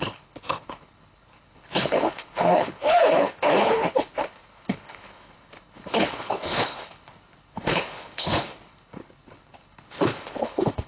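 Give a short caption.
Dry oil-palm fronds and ground litter crunching and rustling in irregular bursts, several times over, as a harvester moves round the palm with a long-poled dodos (harvesting chisel).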